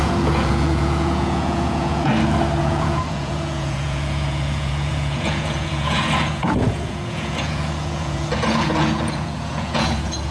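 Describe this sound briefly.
Caterpillar mini excavator digging soil: its diesel engine runs steadily under load, with the clank and scrape of the steel bucket against ground and debris. Several sharp knocks come through.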